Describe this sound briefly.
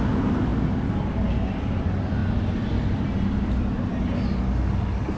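Steady low rumble of road traffic.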